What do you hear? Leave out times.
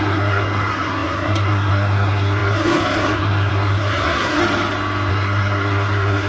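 Wood lathe running with a steady low hum while a hand-held turning tool cuts the spinning linden (lime wood) blank: a continuous scraping hiss of shavings being taken off.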